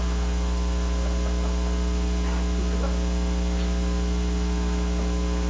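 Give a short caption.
Steady low electrical mains hum in the recording.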